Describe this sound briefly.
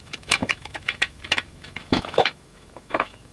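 Steel clinking and clanking.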